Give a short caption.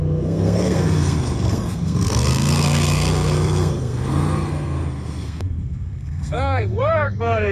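Off-road vehicle engines running throughout, with repeated revs whose pitch rises and falls several times.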